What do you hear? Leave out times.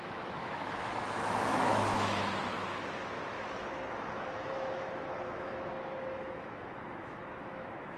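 Thai Airways Airbus A380's four Rolls-Royce Trent 900 turbofans at takeoff thrust, a steady distant jet rumble as the aircraft rolls and climbs away.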